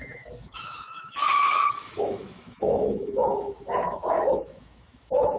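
A dog barking: a longer, higher-pitched call about a second in, then a string of short barks.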